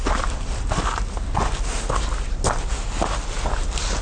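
Footsteps of a person walking at a steady pace outdoors, about two steps a second.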